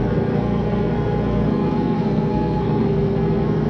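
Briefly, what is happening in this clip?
Kubota M6060 tractor's four-cylinder diesel engine running steadily while pulling a rear grading blade through dirt.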